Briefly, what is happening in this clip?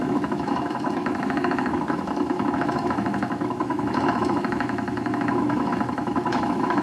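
Wooden treadle spinning wheel turning steadily while wool is spun into yarn. It makes a fast, even mechanical whir with scattered small clicks.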